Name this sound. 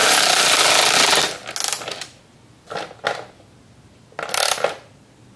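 cordless ratchet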